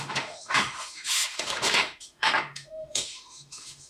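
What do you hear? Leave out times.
Sheets of paper rustling and flapping as pages of a thick stack of documents are flipped over and handled, in a run of irregular swishes with short gaps.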